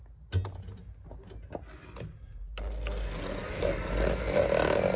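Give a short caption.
Old electric hand mixer whisking egg yolks and sugar in a plastic bowl.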